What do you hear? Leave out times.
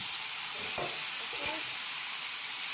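Diced peppers and onions sizzling in a non-stick frying pan.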